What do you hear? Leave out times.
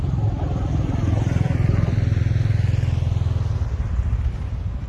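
A motor vehicle passing by.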